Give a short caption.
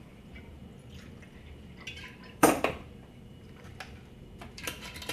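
Glass clinks and knocks as a glass bottle and a shot glass are handled and set down on a table.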